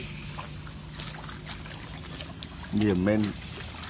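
A Vietnamese-speaking voice, loudest briefly about three seconds in, over a steady low hum.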